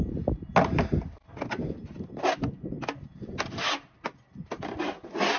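Plastic snow shovel scraping thin packed snow and ice off a concrete walkway in a series of short, quick strokes, about a dozen of them.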